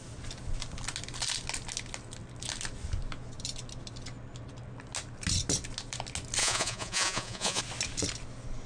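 Foil wrappers of trading-card packs crinkling and tearing as they are opened, a run of sharp crackles with the loudest ones in the second half.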